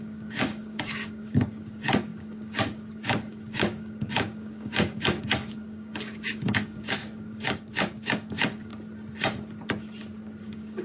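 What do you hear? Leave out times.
Chef's knife chopping and slicing Korean radish on a wooden cutting board.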